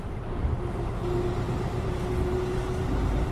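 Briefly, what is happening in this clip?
Mercedes-Benz O407 city bus under way, heard from inside.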